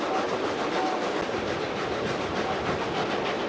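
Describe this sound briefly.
Steam-hauled passenger train running, heard from a carriage window: a steady rush of wheel and rail noise with clickety-clack.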